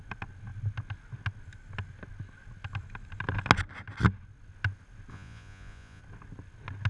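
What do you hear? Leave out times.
Abseiling gear working: rope running through a metal descender, with irregular creaks, clicks and knocks from the hardware and gloved hands as the abseiler lowers down the wall. Several sharper knocks stand out among them.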